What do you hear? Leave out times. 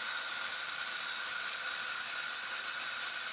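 Circular saw with a 7-inch masonry blade starts up and drop-cuts into a lava rock.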